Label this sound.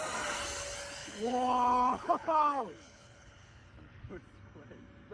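ducted fan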